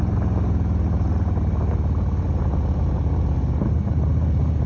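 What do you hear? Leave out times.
Motorcycle engine running under way with steady wind and road noise.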